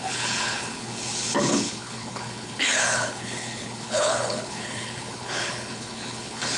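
A woman breathing hard, out of breath from intense interval exercise: about six loud breaths, roughly one every second and a quarter, with a sharp knock about one and a half seconds in.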